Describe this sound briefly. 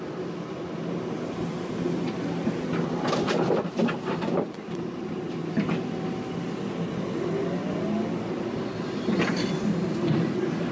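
John Deere excavator's diesel engine running steadily under hydraulic load, with repeated knocks and clatter as the grapple thumb grabs and lifts wooden railroad ties out of the gondola.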